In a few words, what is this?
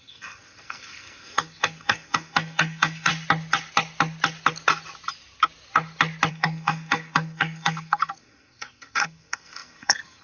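knocking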